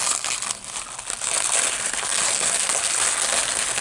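Packaging crinkling and rustling continuously as products are rummaged out of a shipping box, full of small crackles.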